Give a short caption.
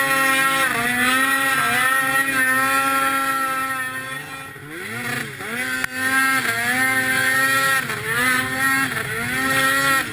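Snowmobile engine running hard under throttle, its pitch wavering as the throttle is worked.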